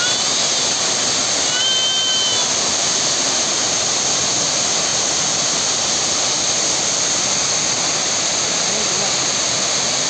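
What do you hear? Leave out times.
Corbett Falls: the waterfall's water rushing and splashing down in a steady, even noise.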